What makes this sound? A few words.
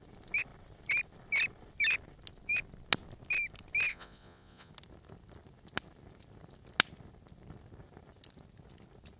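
mouse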